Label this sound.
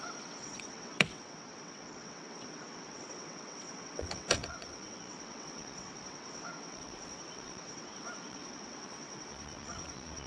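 insects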